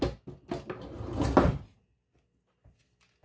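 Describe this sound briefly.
Plastic zip-top bag full of icing crinkling as it is handled, with the clicks of kitchen scissors opening and snipping off one corner.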